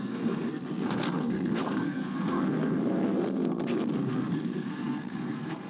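Pickup truck driving, heard from inside the cab: a steady low engine and road rumble that swells about half a second in, with a few light clicks and rattles.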